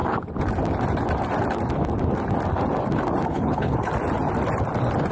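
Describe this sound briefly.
Wind buffeting the microphone in a steady rumble, with footsteps crunching on snow-dusted lake ice.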